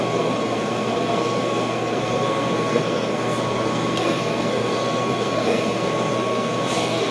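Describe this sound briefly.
Steady background noise: an even rushing hiss with a thin, constant high tone running through it, unchanging throughout.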